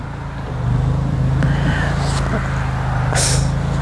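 Steady low engine hum of a motor vehicle running, with a short hiss about three and a half seconds in.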